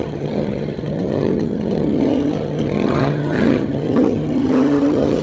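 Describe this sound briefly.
Enduro trail bike engine heard from on the bike, revving up and falling back again and again as the throttle is worked along the trail. A few sharp knocks cut through.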